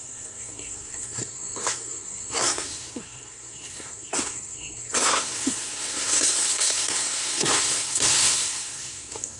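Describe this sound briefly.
A Palm King egrek, a sickle blade on a long pole, hacking at oil palm fronds with its unsharpened factory edge.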